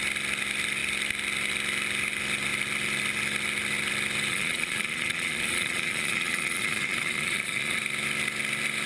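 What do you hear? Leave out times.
Spitfire's Rolls-Royce Merlin V12 engine running steadily, heard from inside the cockpit.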